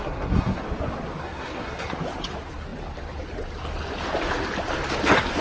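Sea waves washing on shore rocks with wind buffeting the microphone, a steady rushing noise with a few sharper, louder moments near the end.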